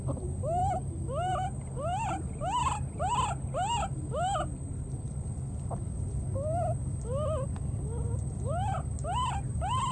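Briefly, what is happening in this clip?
A baby macaque crying over and over.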